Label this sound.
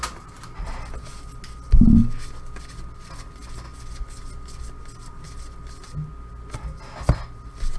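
card wrapper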